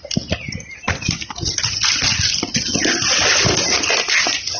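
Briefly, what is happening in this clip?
Footsteps crunching and scuffing on dry leaves, dirt and loose stones of a hillside trail: irregular crackles and rustles.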